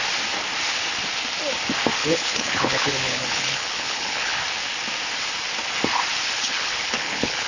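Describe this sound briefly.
Chicken pieces sizzling in hot oil in a shallow metal pan while a metal ladle stirs them, scraping against the pan.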